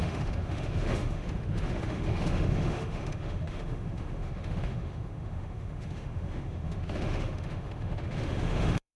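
Steady low rumble of a vehicle driving along a rough dirt road, heard from on board, cutting off suddenly near the end.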